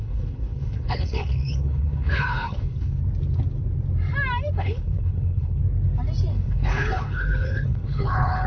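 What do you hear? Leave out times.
Steady low road and engine rumble inside a moving car's cabin, with short, high-pitched voice sounds from a young child breaking in now and then.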